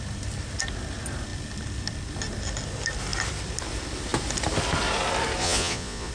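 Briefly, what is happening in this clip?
Light handling noise in a van cab: scattered small clicks and rustling over a faint low hum.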